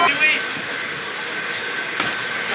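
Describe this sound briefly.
Baseball game sounds.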